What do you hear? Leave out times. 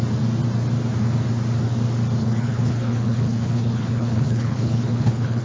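Steady low hum with a faint hiss over it: the background noise of an old lecture recording.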